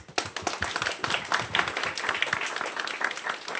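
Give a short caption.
A small group clapping in a room.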